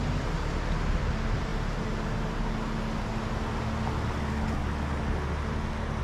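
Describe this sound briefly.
Steady road traffic noise, a continuous rush with a low hum underneath, broken by a few soft thumps.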